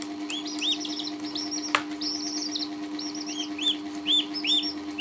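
Baby chicks and a duckling peeping in quick runs of short rising-and-falling calls, over a steady low hum, with one sharp click about one and a half seconds in.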